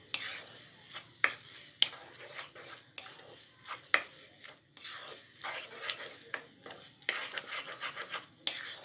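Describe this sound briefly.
A wooden spatula stirring and scraping an egg, onion and tomato scramble around a non-stick kadai, knocking against the pan at irregular moments, with a light sizzle of frying underneath.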